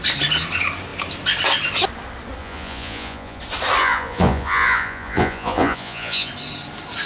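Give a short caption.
Packing tape being sliced and ripped off a cardboard shipping box, the cardboard handled and plastic wrapping rustling, in a series of sharp tearing strokes. Birds call in the background.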